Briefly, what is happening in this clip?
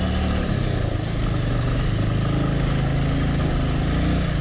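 Single motorcycle engine running steadily at low speed while the bike is ridden over a rough, rocky mountain track, recorded from on the bike.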